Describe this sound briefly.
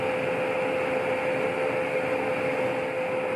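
Aerial tramway drive machinery running.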